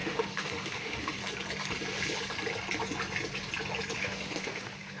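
Water trickling and splashing steadily, a continuous run of small drips and splashes, over a low steady hum.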